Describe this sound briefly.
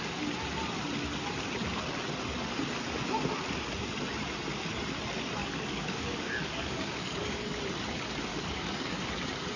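Steady rush of water from a pool's stone-wall waterfall feature spilling into the pool.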